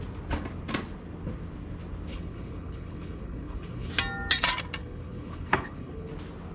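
Stainless steel barbecue tongs and spatula clinking as they are handled: a few sharp clicks, then a quick cluster of metallic clinks with a brief ring about four seconds in, and one more click a second later.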